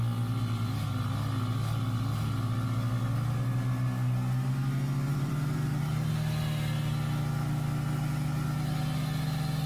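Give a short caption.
Two small single-cylinder commuter motorcycles, a Hero HF Deluxe and a Bajaj 100 cc, held at high revs under load while they pull against each other on a tow rope. The engines run loud and steady.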